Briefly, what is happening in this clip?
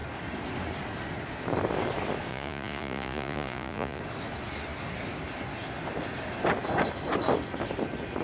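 Double-stack container train's loaded well cars rolling past close by: a steady rumble of steel wheels on rail.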